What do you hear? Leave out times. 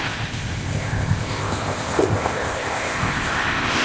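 Surf washing up onto a sandy beach.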